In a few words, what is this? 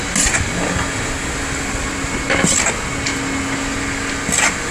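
hum and clinks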